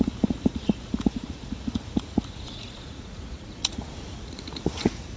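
Bait-finesse baitcasting reel being wound in by its handle: rapid, uneven ticking for the first couple of seconds, then two sharper clicks later on.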